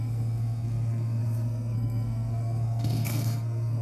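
A steady low mechanical hum, with a brief scraping noise about three seconds in.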